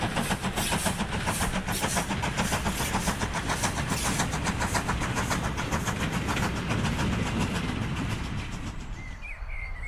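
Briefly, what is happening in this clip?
A steam-hauled goods train passing.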